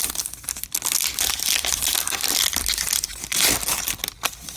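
Foil wrapper of a 2022 Bowman Platinum baseball card pack crinkling in the hands and being torn open. The loudest tear comes about three and a half seconds in.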